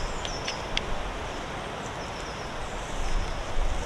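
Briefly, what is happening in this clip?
Outdoor ambience of birds singing in short repeated trills over a steady hiss, with a few faint clicks.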